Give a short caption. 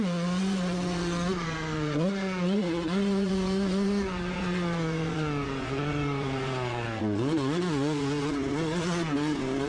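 Kawasaki KX125's single-cylinder two-stroke engine at full throttle, its pitch climbing and falling over and over as the revs rise and drop.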